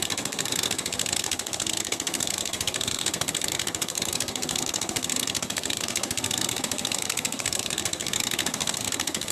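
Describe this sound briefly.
Diesel engine of a wooden river passenger boat running under way with a rapid, even clatter.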